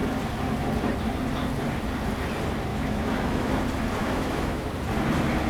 馬公港, Penghu County - Ice making factory
In the fishing port, Ice making factory, The big blocks of ice delivered to the fishing boat
Zoom H2n MS+XY